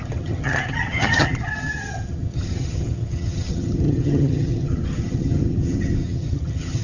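A rooster crows once, about half a second in, over a loud, steady low rumble.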